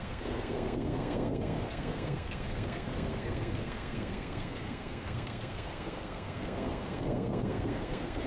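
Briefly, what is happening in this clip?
Steady rain falling.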